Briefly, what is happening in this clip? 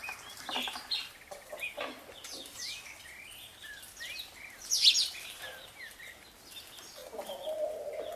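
Chickens clucking and small birds chirping throughout, a yard full of short scattered calls.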